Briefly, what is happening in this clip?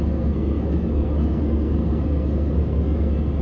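Steady cabin noise of a jet airliner in flight, heard from inside the cabin: a constant deep drone of the engines and rushing air, with a faint steady tone above it.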